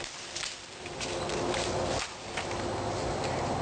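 Airsoft pistol shots: a handful of sharp, irregularly spaced cracks, the loudest a little after two seconds in.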